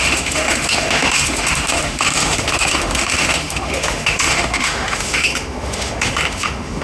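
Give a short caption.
Chalk scraping and clicking on brick paving in short irregular strokes, over a steady faint low rumble.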